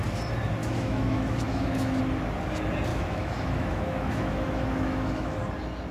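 Outdoor city riverside ambience: a steady low engine hum under a constant wash of background noise, with a few faint clicks.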